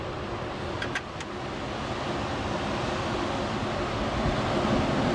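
Strong, gusty wind rushing through the trees, with wind buffeting the microphone. It grows steadily louder toward the end.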